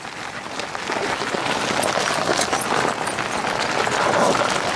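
Downhill trike wheels rolling over a gravel track: a steady crunching and rattling with many small clicks, getting louder about four seconds in as a trike comes close.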